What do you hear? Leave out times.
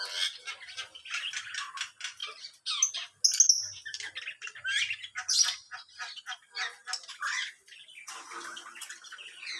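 A mixed aviary flock of lovebirds, Java sparrows and other small birds chattering, with shrill squawks and rapid overlapping chirps.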